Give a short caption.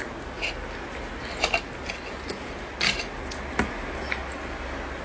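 Cooked shellfish shells cracked and pulled apart by hand and eaten, close to the microphone: a scattering of sharp cracks and clicks over a steady low hum.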